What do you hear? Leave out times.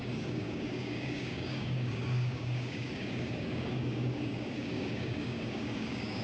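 CSX double-stack container freight train passing close at speed: a steady rumble of steel wheels rolling on rail, with faint wavering high-pitched wheel squeals over it.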